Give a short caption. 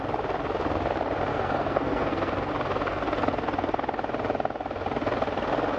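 Apache attack helicopter flying low, its rotors and twin turboshaft engines running in a steady, loud drone.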